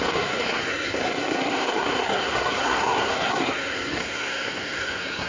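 Sonifer electric hand mixer running steadily, its twin beaters churning thick cake batter in a stainless steel bowl, with a steady motor hum.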